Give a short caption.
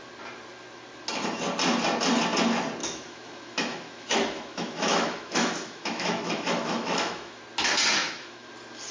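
Chipping hammer knocking the slag off a fresh stick-weld bead.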